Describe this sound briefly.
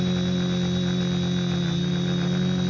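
Model aircraft's motor and propeller running steadily, heard up close from the onboard camera with wind noise. The hum steps up and down in pitch a little several times as the throttle changes.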